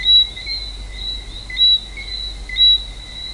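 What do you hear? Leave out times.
Night chorus of Antillean frogs: many high, whistled calls overlapping continuously.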